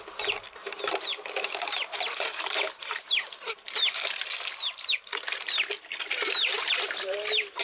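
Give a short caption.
Chickens calling in many short, high, falling chirps that come in quick runs. A few sharp clinks and splashes come from cups being washed in a pot of water.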